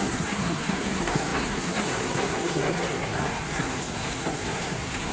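CPR 2024 steam locomotive and a wooden passenger coach rolling past, their wheels clattering irregularly on the rails.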